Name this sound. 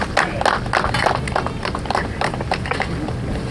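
applause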